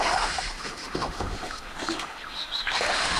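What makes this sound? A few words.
water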